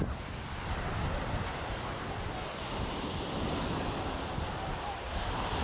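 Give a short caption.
Small ocean waves breaking and washing up the sand, with steady wind buffeting the microphone.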